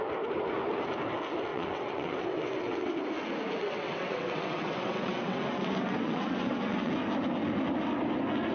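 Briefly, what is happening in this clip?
Lockheed Martin F-22 Raptor's twin F119 jet engines, a loud steady rush as the fighter manoeuvres overhead.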